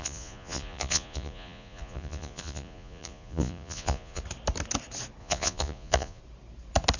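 Typing on a computer keyboard: key clicks in uneven runs and pauses.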